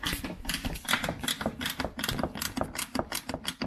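Ratchet wrench clicking in a quick, fairly even run as a 10 mm socket tightens a bolt.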